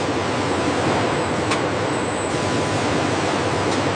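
Production-line machinery running with a steady, even hiss and hum, with a few faint clicks.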